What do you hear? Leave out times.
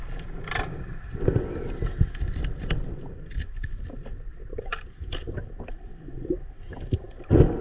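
Water sloshing and splashing, with irregular knocks and bumps.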